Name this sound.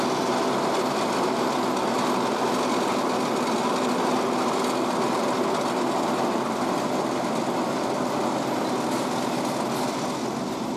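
diesel engine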